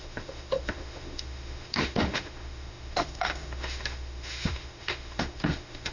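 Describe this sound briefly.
Irregular metallic clicks and clinks of a Carter RBS one-barrel carburetor being taken apart by hand: a screwdriver working at its screws, the cast body turned over, and tools set down on the table.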